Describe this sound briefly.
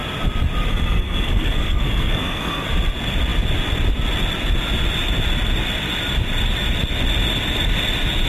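B-52H Stratofortress's eight TF33 turbofan jet engines at takeoff power: a roar with a high whine that grows louder as the bomber rolls and lifts off.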